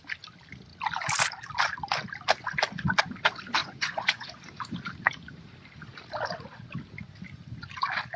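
Miner's moss sluice mat being swished and rinsed by hand in a plastic tub of water: irregular sloshing and splashing, thinning near the end to water dripping off the mat as it is lifted out.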